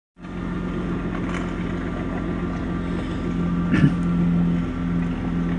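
2004 Chrysler Sebring's 2.7-litre V6 idling steadily, heard from inside the cabin, with one brief click about four seconds in. The engine is cold and the idle is not surging at the moment; the car's intermittent idle surge shows up once the engine is warm.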